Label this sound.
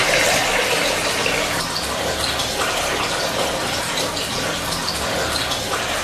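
water tap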